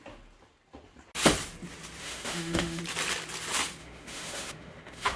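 Plastic grocery bags crinkling and rustling as produce is handled and unpacked, starting suddenly and loudest about one and a half seconds in, with another burst of rustling near the end.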